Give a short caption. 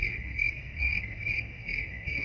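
Cricket-like chirping.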